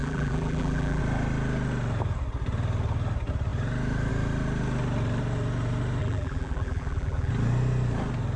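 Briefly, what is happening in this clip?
Bajaj Dominar 400's single-cylinder engine pulling at low speed up a rough dirt track, its revs rising and falling several times under the throttle.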